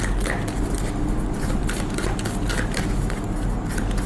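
A deck of tarot cards being shuffled and handled by hand: a run of irregular, quick papery clicks and snaps as the cards slide and tap together.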